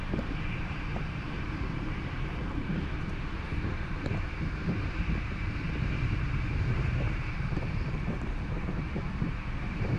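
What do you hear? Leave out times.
SBB Interregio passenger train running at speed, heard from inside the carriage.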